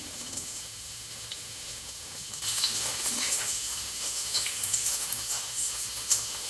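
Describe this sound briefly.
Chopped onion sizzling in hot oil in an enamelled steel paella pan, a steady crackle of small pops.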